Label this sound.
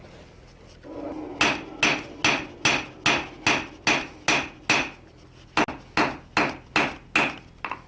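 hammer on anvil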